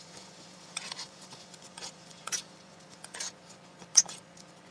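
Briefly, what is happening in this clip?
Metal utensil scraping and clinking against a stainless steel pan as chopped cabbage and tomatoes are tossed.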